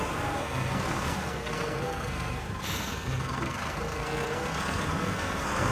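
SZM 932 wheel loader's diesel engine running steadily while it tips a bucket of gravel into a small truck's bed, with the gravel pouring and rattling down.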